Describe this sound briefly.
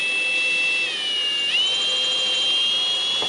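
Cordless drill motor whining on its drill setting as a small twist bit is pressed into the steel retaining pin of an N54 turbo's wastegate.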